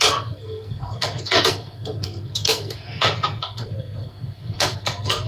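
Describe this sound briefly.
Hands handling a new Canon Pixma iP2770 inkjet printer: irregular plastic clicks and knocks around its taped cartridge carriage.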